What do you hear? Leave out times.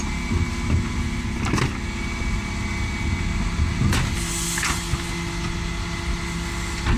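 Dennis Elite 6 refuse truck's engine running while its Terberg bin lift raises and tips wheelie bins.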